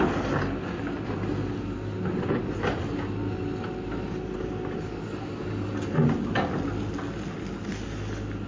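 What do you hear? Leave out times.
Tracked hydraulic excavator's diesel engine running steadily while digging trench spoil, with a few sharp clanks and scrapes of the bucket on rock and gravel.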